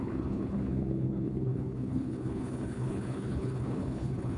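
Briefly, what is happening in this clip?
Chiltern Railways diesel multiple unit moving along the platform: a steady diesel engine hum with wheel and rail noise.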